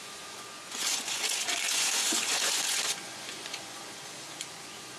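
Crinkling rustle of a white stuff sack or bag squeezed and handled in the hands, for about two seconds starting a second in.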